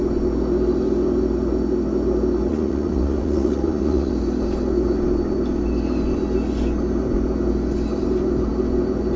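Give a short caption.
Steady low hum and rumble of room noise.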